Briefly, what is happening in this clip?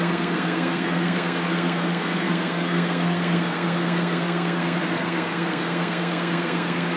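Steady hum and even hiss of a running electric fan.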